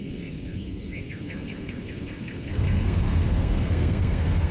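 A bird calls a quick series of about eight falling notes over a steady outdoor hiss, then, from about three seconds in, a train's low steady rumble takes over.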